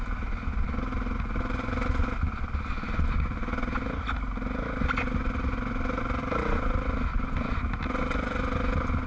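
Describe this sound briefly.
Dirt bike engine running steadily at a fairly even pitch, picked up by a helmet-mounted camera, with a few sharp knocks and clatter from the bike over the rough trail.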